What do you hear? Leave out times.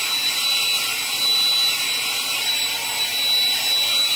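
Hair dryer with a diffuser attachment running steadily on its high speed, hot setting: an even blowing noise with a thin, high-pitched whine.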